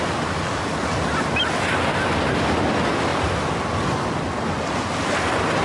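Sea surf and wind: an even rushing of waves breaking, with a few short high calls about one and a half seconds in.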